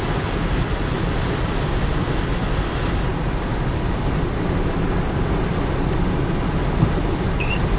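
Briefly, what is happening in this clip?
Steady in-cabin road noise of a car cruising at expressway speed: tyres on wet asphalt with low engine and wind rumble.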